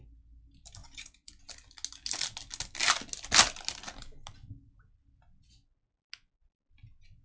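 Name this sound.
foil wrapper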